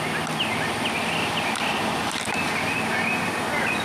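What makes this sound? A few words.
bird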